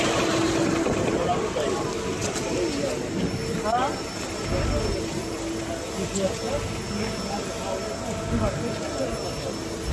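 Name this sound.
car engine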